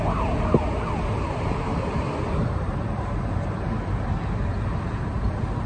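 Steady road and engine noise inside a moving car's cabin, with a siren sounding in quick, regular rising-and-falling sweeps that fade out about one and a half seconds in. There is a single click just over half a second in.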